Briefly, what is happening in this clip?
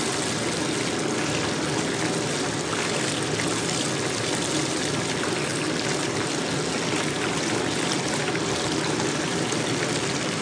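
Bathtub tap running, a steady stream of water pouring into a filling tub and splashing over a bubble bar held in the flow.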